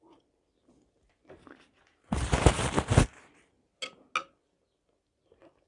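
Close-up chewing of a bite of fried pastry, with a loud burst of mouth and crunching noise lasting about a second, about two and a half seconds in. About a second later come two short clinks, a metal spoon against a glass bowl.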